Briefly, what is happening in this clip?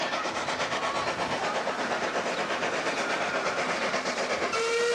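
Steam locomotive running in with its coaches, a steady hiss and clatter of the train.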